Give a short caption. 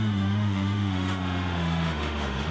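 Ford 8700 tractor's diesel engine pulling hard against a weight-transfer sledge at full load. Its engine speed wavers and slowly falls as the load grows.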